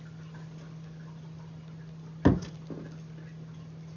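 A sponge scrubber handled over a bowl of suds in a sink: one sharp tap about two and a half seconds in, with a fainter tap just after, over a steady low hum.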